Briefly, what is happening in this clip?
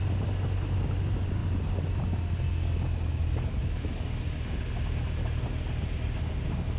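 BMW touring motorcycle's engine running steadily at a cruise, with wind rushing over the microphone.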